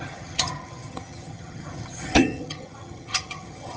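Metal hand tools clinking against the engine's pulleys and bolts while the timing gear is being turned: several sharp clinks, a few ringing briefly, over a low steady hum.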